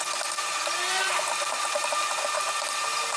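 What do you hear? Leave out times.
Hook knife cutting into the inside of a carved dổi đá wooden kuksa cup: a series of short, quick scraping cuts in clusters, texturing the wood surface.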